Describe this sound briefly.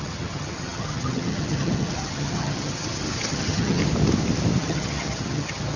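Wind buffeting the microphone in gusts.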